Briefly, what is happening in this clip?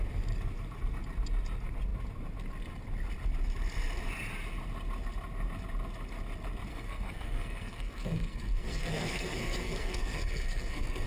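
Small outboard motor running at low speed on an aluminium skiff, with splashing and rattling as wire-mesh crawfish traps are pulled and emptied.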